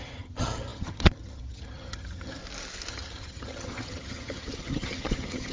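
A mountain biker's heavy breathing, with one loud sigh-like exhale about half a second in and a sharp single click from the Commencal Meta V4.2 mountain bike just after. The tyres then rattle and crunch over dry leaf litter, growing louder near the end.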